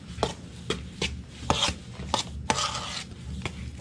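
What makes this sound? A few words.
spoon stirring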